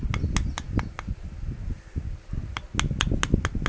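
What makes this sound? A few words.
mallet and chisel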